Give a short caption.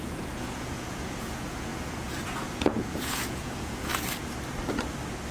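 A steady low machine hum with a string of short clicks and scrapes over it.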